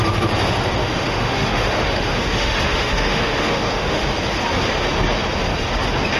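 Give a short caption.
Freight train tank cars rolling past: a steady rumble and rattle of steel wheels on the rails.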